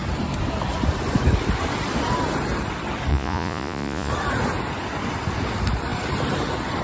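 Small lake waves washing and lapping onto a sandy beach, with wind buffeting the microphone in low rumbles. Faint voices come and go in the background.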